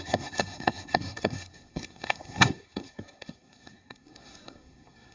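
Machete chopping into dead wood at a tree stump to cut firewood: a quick run of knocks about three or four a second, one louder crack a little before the middle, then a few scattered strikes.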